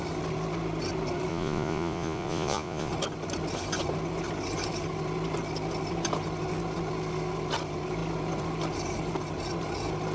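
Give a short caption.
NT18K mini excavator's engine running steadily.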